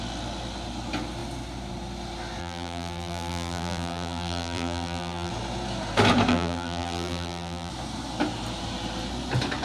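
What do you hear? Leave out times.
Volvo EW145B wheeled excavator's diesel engine running steadily while it digs, with a few sharp knocks.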